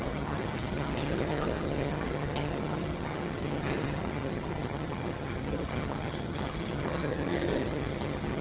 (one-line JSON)
{"title": "台灣台北市台大醫院西址大樓 - in the hospital", "date": "2012-11-29 12:46:00", "description": "Walking across the hospital, (Sound and Taiwan -Taiwan SoundMap project/SoundMap20121129-4), Binaural recordings, Sony PCM D50 + Soundman OKM II", "latitude": "25.04", "longitude": "121.52", "altitude": "13", "timezone": "Asia/Taipei"}